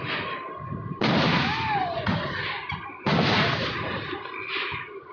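Aerial firework shells bursting: a boom about a second in, a sharp crack just after two seconds, another boom about three seconds in and a sharp crack near the end. Each boom trails off in a rumbling echo.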